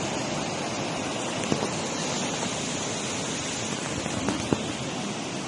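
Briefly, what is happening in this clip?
Steady rush of a fast-flowing river cascade, growing slightly fainter as it goes.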